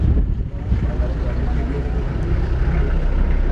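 Several people talking at once, with a steady low rumble underneath.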